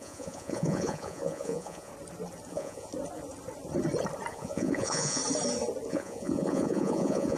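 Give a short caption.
Underwater ambience.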